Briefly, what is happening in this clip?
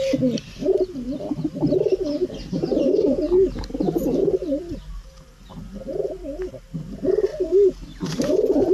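A flock of domestic pigeons cooing, many birds at once, the low coos overlapping in runs with short lulls.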